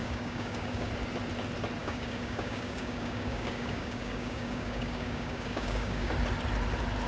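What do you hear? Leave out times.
Steady pattering of rain.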